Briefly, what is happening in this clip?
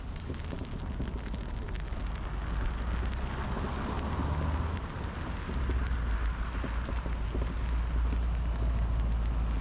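Wind rushing over the microphone of a moving bicycle, with tyre noise from the path.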